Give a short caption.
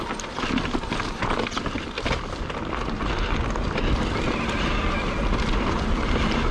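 Mountain bike descending a rocky, rooty trail: tyres crunching over gravel and stones, with scattered knocks and rattles from the bike, and wind rumbling on the microphone.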